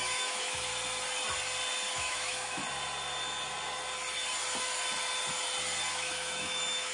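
Revlon One-Step hot air brush running: a steady rush of blown air with a constant motor whine.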